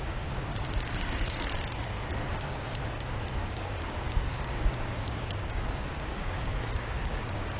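Spinning fishing reel clicking while a hooked carp is played on the rod: scattered sharp ticks, with a fast run of clicks about half a second in.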